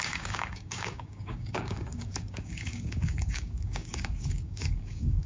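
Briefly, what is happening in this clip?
Thin clear plastic wrapper crinkling and tearing as it is peeled off a stick of plasticine, a dense run of sharp crackles.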